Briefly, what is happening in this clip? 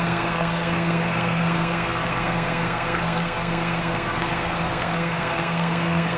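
A steady machine hum from a continuously running motor, with several held tones that do not change in pitch, over a background hiss.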